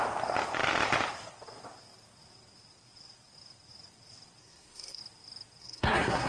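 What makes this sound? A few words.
fireworks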